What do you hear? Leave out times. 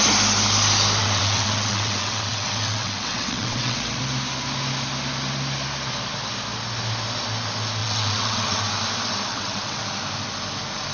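Engine of a 1937 Chevrolet sedan street rod idling steadily at its exhaust.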